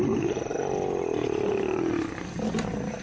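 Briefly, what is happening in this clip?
Lions snarling and growling in a fight between lionesses and a male lion.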